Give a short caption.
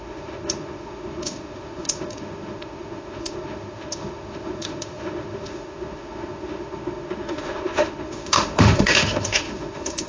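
Scattered small metal clicks and taps as the lower frame of a WE Walther P38 airsoft pistol is handled and its parts worked loose with small tools.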